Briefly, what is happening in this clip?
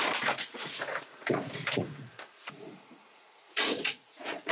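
Plastic vapor barrier sheeting crinkling and rustling as it is pulled and pressed against the wall studs.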